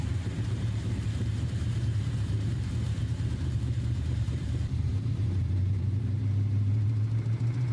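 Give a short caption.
Car engine running, given as an example of engine knock: detonation in the cylinders, heard as a knocking or pinging over the engine's steady note.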